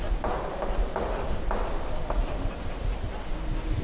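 Chalk writing on a blackboard: faint scratching with a handful of light, sharp taps as the chalk strikes and moves across the board.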